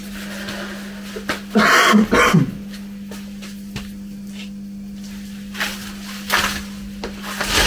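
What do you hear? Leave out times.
Hard objects clattering and knocking as someone moves things around a workshop.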